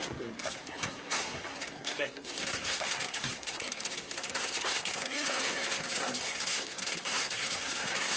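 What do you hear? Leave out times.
Foosball being played: the ball and the rods' men knocking and clattering in quick irregular clicks.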